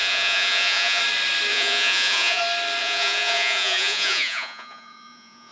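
Handheld circular saw running as it trims the board ends of a freshly milled green-lumber floor along a chalk line. Its motor winds down with falling pitch about four seconds in.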